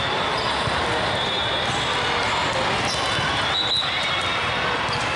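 Steady din of a large indoor volleyball hall with many courts in play: balls bouncing and being struck, mixed with the chatter of players and spectators.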